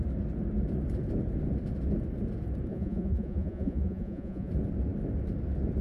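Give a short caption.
Steady low engine and road rumble heard from inside a moving bus cruising on a highway.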